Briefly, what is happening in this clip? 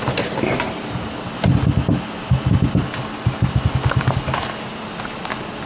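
Close-up handling and movement noise: soft bumps, knocks and rubbing as squirming kittens are moved about on a blanket right by the microphone.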